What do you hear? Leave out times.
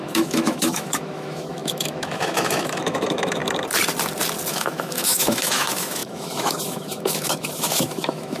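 Handling sounds of PC parts being assembled by hand: scattered clicks, taps and light scrapes of plastic fans and power-supply cable plugs.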